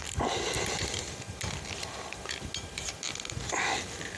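Plastic clicks and snaps from a Bosch Icon wiper blade's clip adapter as it is worked onto the wiper arm and closed. There are scattered sharp clicks, several close together about three seconds in, and short stretches of rubbing between them.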